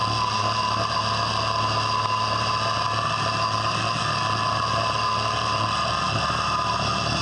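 John Deere 2305 compact tractor's three-cylinder diesel engine running steadily as the tractor drives along, with a steady high whine over the engine note.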